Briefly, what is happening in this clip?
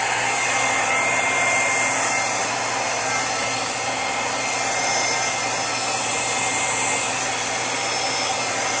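Handheld hair dryer running on its low setting: a steady rush of air with a thin whine, swelling a little in loudness now and then.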